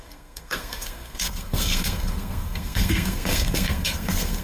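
Wood fire crackling in the firebox of a homemade sand-battery stove: irregular sharp pops and snaps over a low, steady rumble, starting about half a second in.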